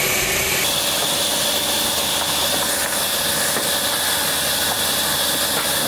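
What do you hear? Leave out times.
Vertical band saw running and cutting wooden planks: a loud, steady noise of the blade through the wood with motor hum underneath.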